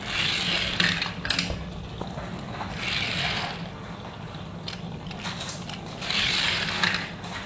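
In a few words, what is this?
toy car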